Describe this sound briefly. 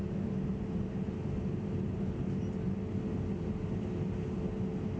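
Steady cabin noise of an Airbus A320neo with CFM LEAP-1A engines running: an even hum with two held low tones under a constant hiss.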